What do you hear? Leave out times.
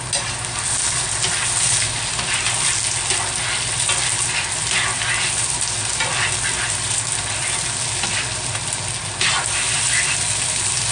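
Beaten egg sizzling in butter in a nonstick frying pan as it is stirred with wooden chopsticks.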